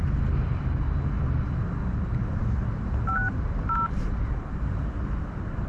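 Phone keypad touch tones as a number is dialled: three short two-note beeps about three seconds in, over a low steady rumble of background noise.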